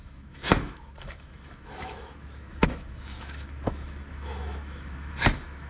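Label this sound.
axe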